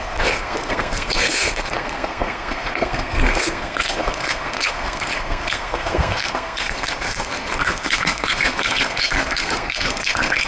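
Close-miked eating of red braised pork belly: wet chewing and lip-smacking, a dense run of short mouth clicks that grows busier in the second half.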